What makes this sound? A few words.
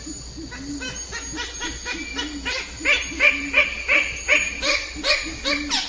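soundtrack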